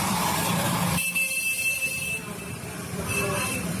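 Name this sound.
motorcycle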